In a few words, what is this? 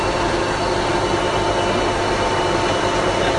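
machinery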